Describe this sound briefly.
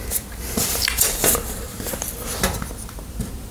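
A few short, light clicks and taps from handling a tape measure and a carpenter's pencil against a sheetrock panel while marking a measurement.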